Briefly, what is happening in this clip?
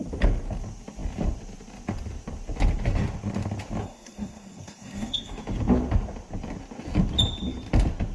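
Heavy steel pickup truck door being worked on its hinges.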